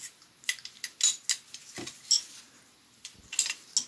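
Irregular light metallic clicks and small knocks from an M1 carbine's bolt and receiver being handled with gloved hands while someone works at lifting the bolt out. There are about eight separate clicks, with a short quiet gap just after the middle.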